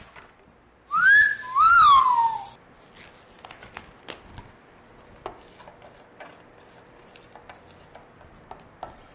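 A wolf whistle about one and a half seconds in: a short rising whistle, then a second that rises and falls away. After it, faint clicks and taps as gloved hands work the cap of a metal can of paint stripper.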